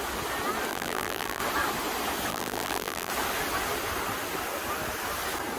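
Ocean surf breaking among the wooden pilings under a pier and washing in over the shallows: a steady rushing of waves.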